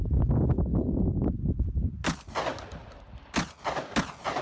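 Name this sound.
gunshot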